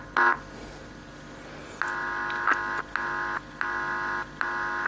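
Old AM clock radio's speaker buzzing with hum as a fingertip touches the volume control contact at the audio amplifier's input, a sign the amplifier is working. The buzz sounds briefly at the start, fades to a low lull, then returns steadily about two seconds in, broken by several clicks and short dropouts.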